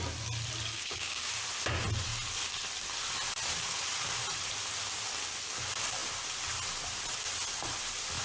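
Chopped onions frying in hot oil in a frying pan, a steady hiss and sizzle as they are stirred with a spatula. One sharp knock about one and a half seconds in.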